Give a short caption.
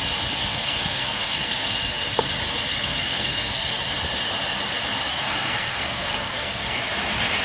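Large sawmill band saw running steadily, its blade ripping lengthwise through a thick hardwood plank with a loud, even hiss.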